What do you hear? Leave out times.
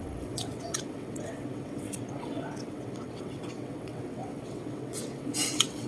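Close-up chewing and lip smacking of a person eating rice and chicken, with many short wet clicks over a steady low hum.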